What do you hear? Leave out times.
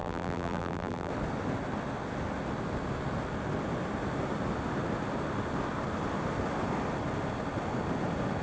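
Wind rushing over the microphone of a motorcycle riding at highway speed, a dense steady noise with the bike's engine and road noise underneath.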